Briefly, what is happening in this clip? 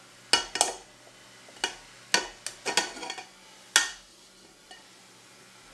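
Dishes clinking: a plate knocking against a large glass jar as it is pushed down onto pickles in syrup.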